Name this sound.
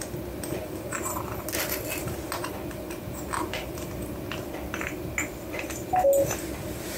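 parrot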